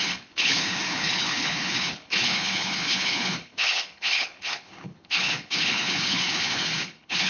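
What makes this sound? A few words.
power drill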